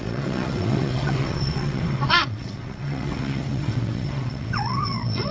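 Shih Tzu puppy whimpering: a short high yip about two and a half seconds in, then a longer wavering whine near the end.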